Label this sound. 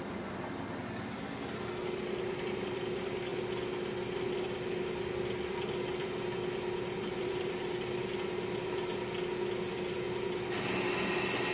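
band saw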